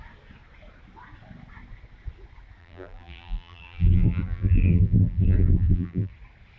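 Wind buffeting the phone's microphone in a run of loud, low rumbling gusts lasting about two seconds from halfway through, over faint high chirps from birds in the garden trees.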